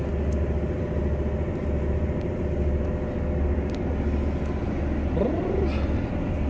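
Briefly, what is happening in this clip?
GWR passenger train running along the track, heard from inside the carriage: a steady low rumble of the wheels and running gear with a constant drone over it.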